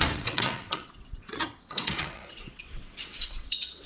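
Metal kitchen utensils clacking and rattling as they are taken down from a hanging tool rack and handled at the stove. The sound is an irregular string of sharp clicks and knocks.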